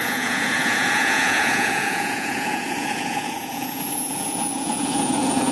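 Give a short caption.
KingTech K80E model jet turbine of a Fly Eagle Jets Rafale RC jet running on the ground: a steady rush with a high whine.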